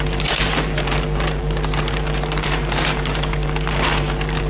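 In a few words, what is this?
wrapping paper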